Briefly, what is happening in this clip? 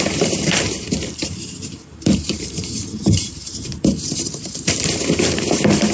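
Hands crushing and crumbling crunchy reformed chalk-powder blocks: a dense, dry crackle of crunches and small snaps that goes on without a break.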